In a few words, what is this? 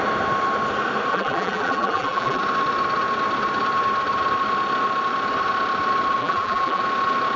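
metal lathe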